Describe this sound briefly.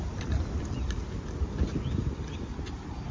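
Wind rumbling on a phone's microphone outdoors, with a few faint footsteps.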